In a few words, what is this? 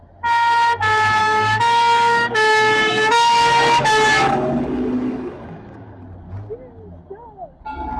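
vehicle horn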